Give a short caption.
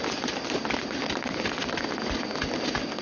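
Light rain pattering: dense, irregular drops ticking on leaves and wet ground, with a faint steady high tone behind it.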